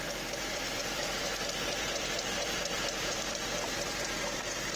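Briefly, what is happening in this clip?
Ford Mondeo Mk3's 1.8 CHBA Duratec inline-four petrol engine idling steadily, heard close up from the engine bay.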